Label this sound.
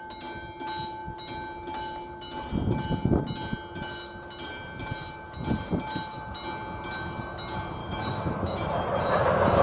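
crossing bell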